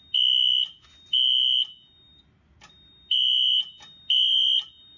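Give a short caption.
Wheelock NS fire alarm horn strobe sounding the temporal-three evacuation pattern after a manual pull station was pulled: high-pitched beeps in groups of three, with a pause between groups.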